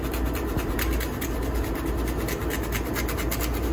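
Asparagus sautéing in oil in a frying pan, sizzling with a dense, steady crackle.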